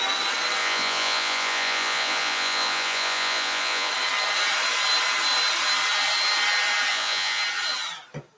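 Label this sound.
hair dryer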